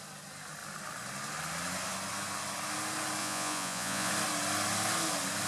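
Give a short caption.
Off-road 4x4's engine pulling at low revs up a steep muddy trail.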